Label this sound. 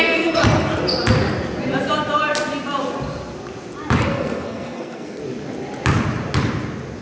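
basketball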